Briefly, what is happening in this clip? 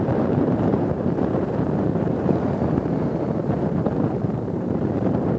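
Wind buffeting a cellphone's microphone on a moving motorcycle: a steady rushing noise.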